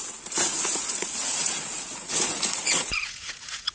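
Rustling and light crackling in dry leaves and undergrowth, over a steady high hiss that cuts off abruptly about three seconds in.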